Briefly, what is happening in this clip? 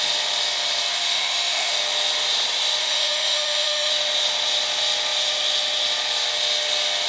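Steady mechanical whir with a high whine from a motor-driven kinetic sculpture mechanism working, with a few faint clicks.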